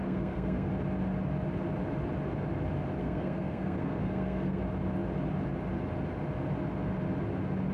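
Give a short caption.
Steady mechanical hum of room equipment or ventilation, with a low steady tone and a couple of fainter higher ones.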